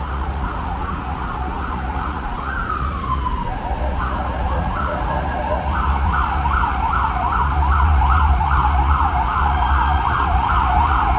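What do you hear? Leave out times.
Emergency vehicle siren in a rapid yelp.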